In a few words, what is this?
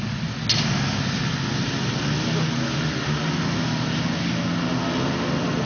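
sidecar engine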